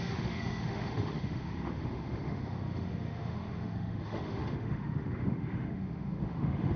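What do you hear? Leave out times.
Steady low drone of the engine of the vehicle carrying the camera, with road noise, as it travels along at an even speed.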